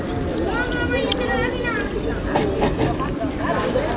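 Voices of people talking nearby, with a few short clicks of a fork and knife on a wooden board partway through.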